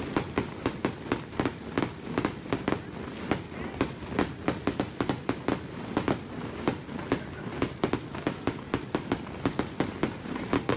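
Fireworks display with aerial shells bursting in a rapid, continuous barrage of sharp bangs, several a second, without a pause.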